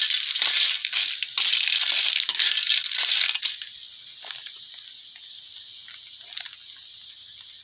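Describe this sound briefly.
Stir-frying in a wok over a wood fire: food sizzling while a metal spatula scrapes and clinks against the pan.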